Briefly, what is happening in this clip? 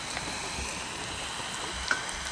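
Eggs with bacon and sausage frying in a pan on a portable gas stove.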